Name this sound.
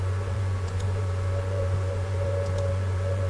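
computer mouse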